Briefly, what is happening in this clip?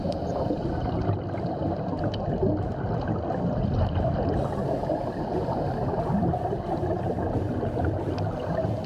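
Underwater sound picked up by a diving camera.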